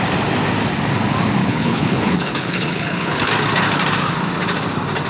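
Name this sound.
electric train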